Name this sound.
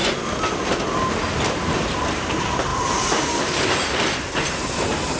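subway train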